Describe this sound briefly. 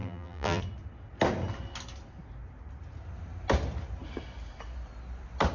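Hatchet chopping through a bull's head and leg bones on a wooden chopping block.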